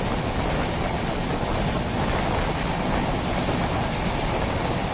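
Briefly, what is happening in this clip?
Indian Railways express train running at speed without stopping, heard from an open coach doorway: a steady rumble of wheels on rails with wind buffeting the microphone.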